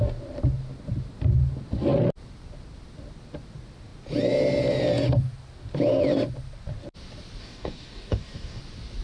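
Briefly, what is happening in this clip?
Knocks and scuffs on a wooden roof deck as tools are handled and set down.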